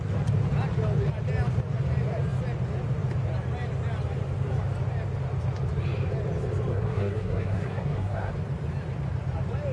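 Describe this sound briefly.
Steady low rumble under indistinct background voices.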